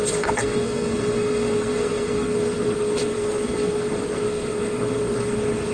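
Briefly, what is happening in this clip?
A steady hum with a clear single tone runs throughout.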